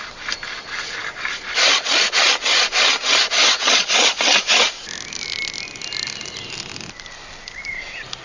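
Rhythmic scraping on a wooden yew bow stave, about a dozen quick strokes at roughly four a second, starting about a second in and stopping about halfway through, as the stave is shaved down to shape the bow.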